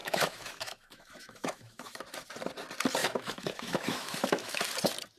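Plastic wrap crinkling and tearing and cardboard being pulled open as a Mosaic football-card mega box is unsealed by hand: a dense run of crackles and rips that stops about four and a half seconds in.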